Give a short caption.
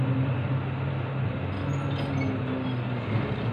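Low male voices chanting Sanskrit mantras in a steady monotone during a Hindu puja.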